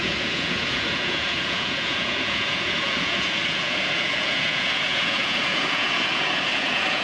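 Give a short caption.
Ride-on miniature railway train running past on its track, a steady mechanical running sound with wheels on rail.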